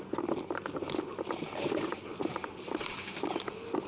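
Footsteps of a player walking across grass, about two steps a second, with a rustle through the middle.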